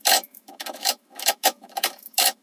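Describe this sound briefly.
Lego candy machine mechanism clicking and rattling: plastic parts knocking.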